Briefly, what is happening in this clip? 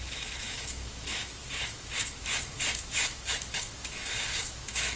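Frank Shaving double-edge safety razor cutting through two days of stubble under lather.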